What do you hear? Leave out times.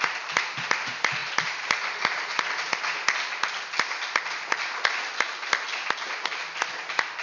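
Audience applauding.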